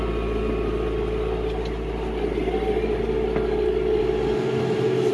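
John Deere 5100E tractor's diesel engine running steadily under load while pulling a round baler, heard from inside the cab.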